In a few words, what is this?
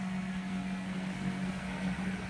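boat motor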